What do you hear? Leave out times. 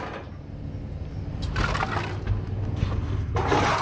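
Scrap metal being handled and tossed about.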